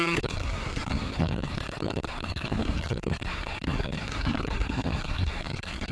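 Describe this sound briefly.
Wind buffeting the microphone over the running engine and road noise of a motorcycle at road speed.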